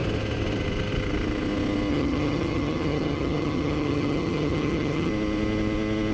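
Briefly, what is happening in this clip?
Yamaha TZR50 single-cylinder two-stroke engine, bored to 70cc with a Polini carb and Technigas expansion-chamber exhaust, pulling along the road. Its note climbs slowly through several stretches.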